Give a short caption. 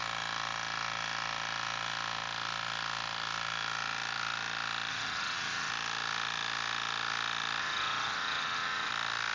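Milwaukee M18 Fuel half-inch compact impact wrench on speed three, hammering steadily as it drives a 10-inch by half-inch lag screw into wood. The tool is working hard under heavy load.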